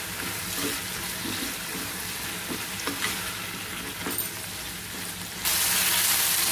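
Brinjal pieces frying in hot oil in a pan, sizzling steadily while being stirred, with scattered light knocks and scrapes. About five and a half seconds in, the sizzle abruptly becomes louder.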